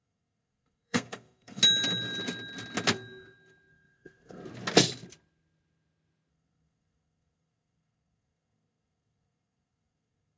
caja registradora
open and close a cash register
cash, money, register